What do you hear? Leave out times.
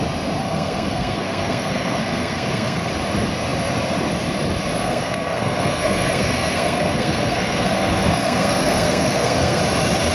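Boeing 737-300 with CFM56-3 turbofan engines running at ground idle: a steady rushing rumble under a thin high whine.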